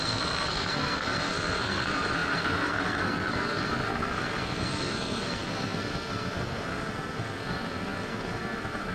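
Southern Pacific 3100, a GE U25B diesel locomotive, running under power as it pulls passenger cars, its engine a steady rapid pulsing drone with a thin high whine over it.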